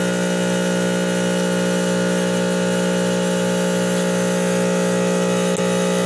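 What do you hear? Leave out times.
Easy Cup 300 espresso machine's pump humming steadily while it pushes water through the group head to brew an espresso shot.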